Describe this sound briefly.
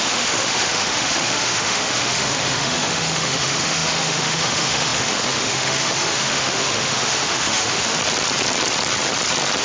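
Heavy rain pouring steadily through forest trees, an even, unbroken hiss of falling water.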